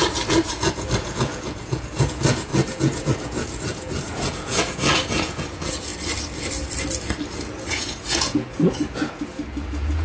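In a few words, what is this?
blade scraping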